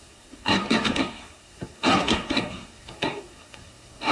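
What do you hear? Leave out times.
A wide chisel paring across the edge of a wooden box side by hand, cutting a hinge socket down to its marked line: about seven short scraping strokes with brief pauses between them.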